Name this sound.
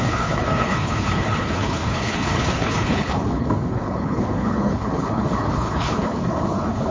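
boat engine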